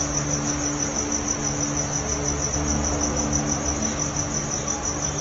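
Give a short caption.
Crickets chirping in a steady, high-pitched pulsing trill, over a faint low hum, with a soft knock or two.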